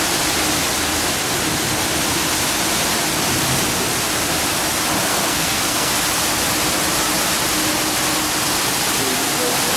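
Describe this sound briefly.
Steady rushing cabin noise inside a Boeing 737-800: airflow and its CFM56 engines heard from a window seat, with a faint low steady hum underneath.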